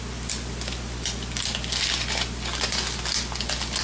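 The paper wrapper of a baseball card pack being torn open and peeled back. It crinkles in a run of short, sharp crackles that come thicker after the first second or so.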